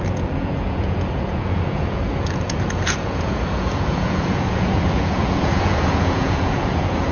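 Steady low background rumble, with a few brief crinkles of a plastic parts bag about three seconds in as a new rubber dust seal is handled.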